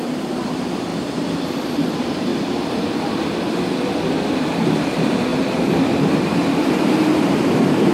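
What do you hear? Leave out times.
Subway train sounds echoing in an underground station.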